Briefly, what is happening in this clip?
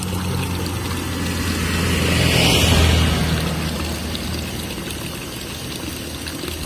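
A motorbike passing on the nearby road.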